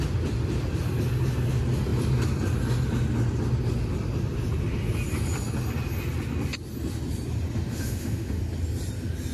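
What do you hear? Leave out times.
Double-stack intermodal train's well cars rolling past on steel wheels: a steady low rumble of wheels on rail, with brief higher-pitched wheel squeals a couple of times.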